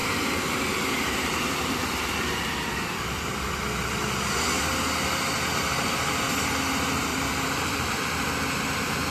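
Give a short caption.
Diesel engine of heavy earthmoving machinery running steadily, with a few short sharp knocks.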